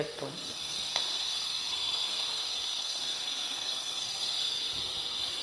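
A ballpoint pen writing on paper over a steady hiss of background noise.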